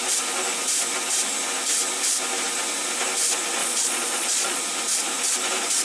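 Short, repeated blasts of compressed air, about two a second at an irregular pace, from a hand-held air nozzle blowing chips off an end mill as it cuts, over a steady hiss and the milling machine running.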